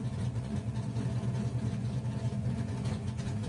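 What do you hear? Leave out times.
Car engine idling through 2.5" Dynomax Super Turbo mufflers on a 3" catted X-pipe, blipped up in revs several times.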